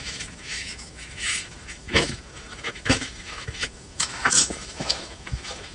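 Cotton fabric being handled, smoothed and slid over a cutting mat: soft rustling, then a few light taps, the sharpest about four and a half seconds in.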